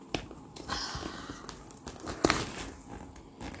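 Hands handling a patent leather handbag: rustling and rubbing, with two sharp clicks, one about a third of a second in and one past the middle.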